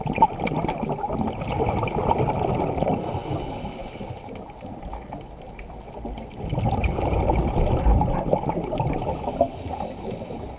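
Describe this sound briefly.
Scuba diver breathing through a regulator underwater.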